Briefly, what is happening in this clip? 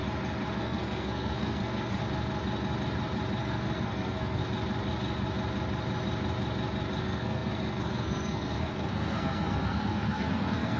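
1989 Gillig Phantom bus under way, heard from inside the cabin: its Detroit Diesel Series 50 engine and Voith D863.2 transmission drone with a whine.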